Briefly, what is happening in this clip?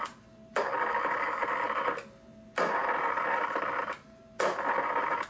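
A microwave oven transformer's high-voltage circuit switched on and off by hand about twenty times, each on-pulse a loud electrical buzz of arcing across a spark gap and a spark plug in water, with a click as it starts and stops.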